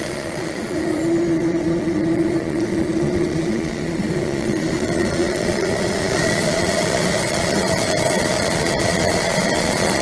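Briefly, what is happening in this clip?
Swiwin 170B model jet turbine heard from the jet's onboard camera: a high whine over rushing airflow.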